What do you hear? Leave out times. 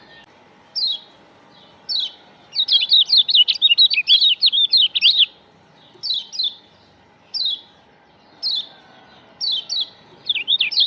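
Kecial kuning.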